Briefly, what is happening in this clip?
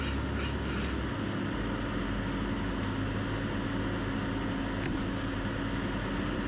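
John Deere tracked feller buncher's diesel engine and hydraulics running steadily under load while its disc saw head cuts and fells a tree.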